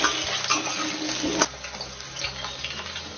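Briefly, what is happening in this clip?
Potato chunks sizzling loudly as they fry in hot oil in a metal kadai, starting suddenly as they go into the oil. A metal spatula clicks and scrapes against the pan as it turns them.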